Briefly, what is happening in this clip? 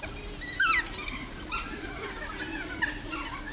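African wild dogs giving a chorus of high-pitched squealing, twittering calls: many short falling squeaks overlapping.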